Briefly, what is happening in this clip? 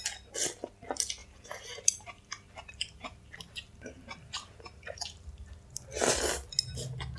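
Close-miked eating of noodle soup.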